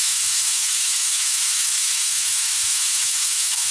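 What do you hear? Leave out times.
Marinated chicken pieces sizzling steadily in hot oil in a frying pan.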